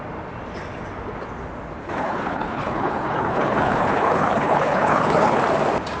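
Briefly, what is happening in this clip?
Outdoor city background noise with traffic.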